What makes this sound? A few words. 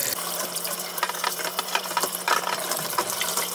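water tap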